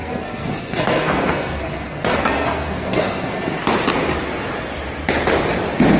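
Diwali firecrackers going off one after another, sharp bangs about one or two a second, each trailing an echo.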